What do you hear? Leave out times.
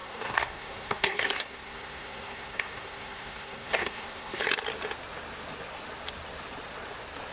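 Forest ambience.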